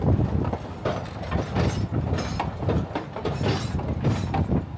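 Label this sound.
steam train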